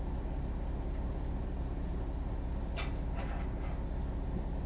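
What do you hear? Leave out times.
Heavy machinery running while a cable drum is hoisted on a crane.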